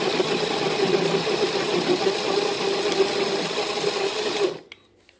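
A portable rechargeable juice-cup blender's small motor runs steadily, blending strawberries, carrots and ice, then stops suddenly about four and a half seconds in. The user takes it to be struggling with ice too big for it to handle.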